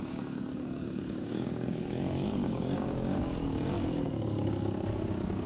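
Engine of a 35% scale Aeroworks Extra 260 radio-control aerobatic plane, growing louder as the plane comes in low over the runway to land, its pitch dropping as it passes close by.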